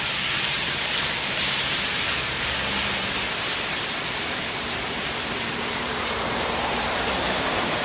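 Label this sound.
freight train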